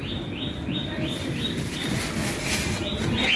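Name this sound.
bird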